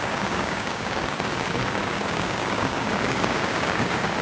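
Heavy rain falling on the river surface, a steady, even hiss.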